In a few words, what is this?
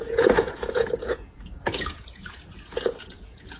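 dripping liquid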